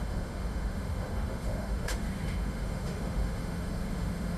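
Steady low cabin rumble inside a Boeing 717 taxiing in, its rear-mounted Rolls-Royce BR715 engines at idle under the hiss of the cabin air. A single sharp click about two seconds in.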